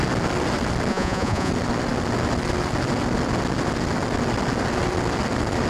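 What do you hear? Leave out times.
Electric motor and propeller of a FlyZone Cessna 182 radio-control model, heard from its onboard camera.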